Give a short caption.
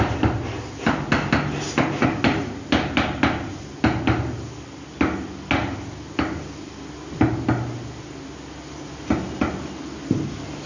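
A hand tool striking ceramic floor tiles as they are laid.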